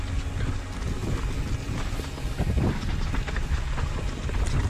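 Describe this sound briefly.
Wind rushing over a helmet-mounted action camera's microphone as a mountain bike descends fast on a rough dirt trail, with steady low rumble and frequent clattering knocks from the bike over the bumpy ground.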